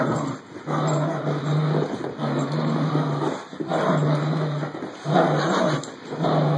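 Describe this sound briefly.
Dogs play-growling while tugging on a rope toy between a boxer and a black-and-white puppy.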